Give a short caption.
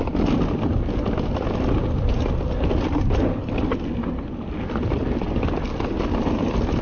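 Mountain bike riding downhill on a forest trail: tyres rolling over dirt, roots and stone slabs, the bike rattling and knocking over bumps.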